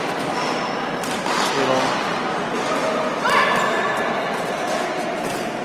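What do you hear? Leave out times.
Indistinct voices talking in a large, echoing gym, with the sharp hits of a badminton game.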